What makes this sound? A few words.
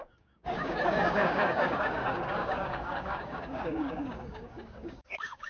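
laughter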